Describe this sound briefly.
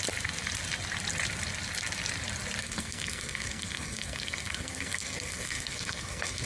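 Whole fish frying in a pan of hot oil: a steady sizzle with frequent small, irregular pops and crackles.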